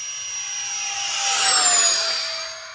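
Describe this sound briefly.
E-Flite Habu SS 70 mm electric ducted-fan jet on a 6S battery flying overhead.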